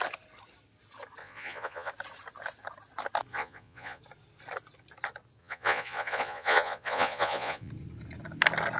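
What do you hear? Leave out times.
Plastic toy construction vehicles, a road roller and a wheel loader, rolling over gravel and dry dirt, with irregular crunching and clicking of small stones under the wheels.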